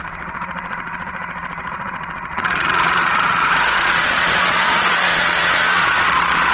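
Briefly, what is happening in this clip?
Honda Foreman 450 ES quad's engine running steadily while towing sleds through snow.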